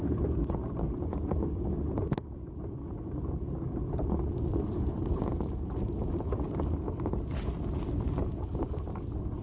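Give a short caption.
Wind rushing over the microphone and road noise from a small vehicle rolling over concrete, with scattered clicks and rattles.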